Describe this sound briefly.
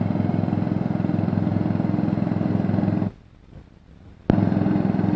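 Ride-on garden tractor engine running steadily while towing a box trailer.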